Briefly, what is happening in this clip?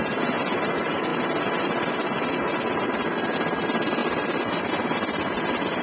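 Military helicopter heard from inside the cabin in flight.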